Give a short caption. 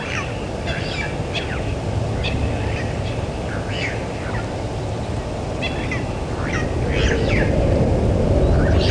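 Wild birds calling: scattered short chirps and whistles throughout.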